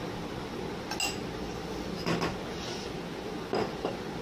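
Metal spoon clinking against a small glass bowl three times, about a second apart; the first clink rings briefly.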